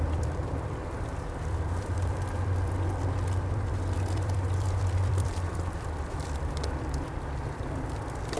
sunny and very cold afternoon, river Spree partly frozen, ice cracks and industrial ambience
(Sony PCM D50, DPA4060)